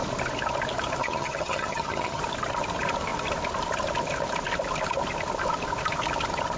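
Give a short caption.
River water trickling and babbling steadily.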